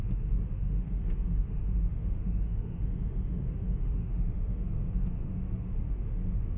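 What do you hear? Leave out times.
Steady low rumble of road and engine noise heard from inside a moving car.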